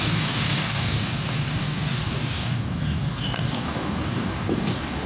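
Dry crispy-fry flour pouring from its bag into a clay pot, a steady hiss that stops about three seconds in. A few light taps follow.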